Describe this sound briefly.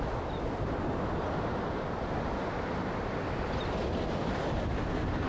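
Surf breaking and washing up the beach, a steady rushing wash, with wind buffeting the microphone.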